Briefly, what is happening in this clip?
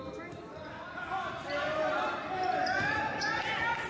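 A basketball being dribbled on a gym's hardwood floor, with a few short high sneaker squeaks, under the voices of players, coaches and spectators in a large gymnasium.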